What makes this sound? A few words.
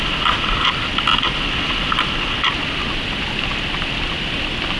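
wind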